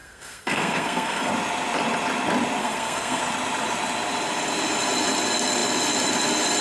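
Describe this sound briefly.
Hammer striking a centre punch on a leaf spring steel knife blank lying on an anvil.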